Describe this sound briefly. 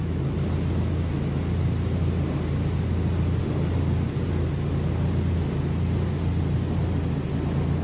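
Fiat Punto GT running on a chassis dynamometer: a constant low drone with a rushing hiss over it, the revs holding steady without rising or falling.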